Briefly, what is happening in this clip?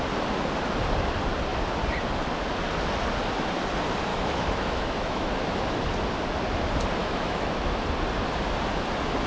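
Surf washing onto a sandy beach: a steady, even wash of waves, with some wind rumble on the microphone.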